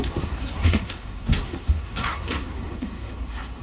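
Scattered knocks, taps and rustles of a smartphone being handled close to its microphone, with a sharp knock at the very start and a few softer clicks after it.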